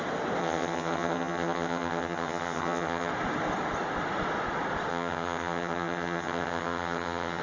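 Steady outdoor noise of wind and choppy sea waves on the shore, with wind buffeting the microphone. A brief hiss right at the start.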